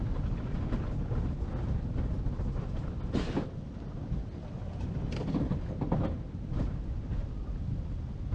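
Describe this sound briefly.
Velomobile rolling along the road: a steady low rumble of tyres and wind on the shell.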